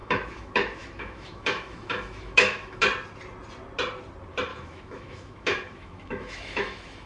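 Light taps and clinks of a silicone pastry brush against crockery while syrup is brushed onto a loaf cake, about two a second and irregularly spaced.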